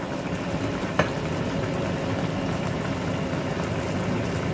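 Pork hamonado's thick, reduced sauce simmering in a wok, bubbling steadily, with one small click about half a second in.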